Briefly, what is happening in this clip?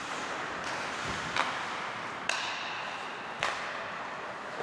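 Ice hockey play in an ice hall.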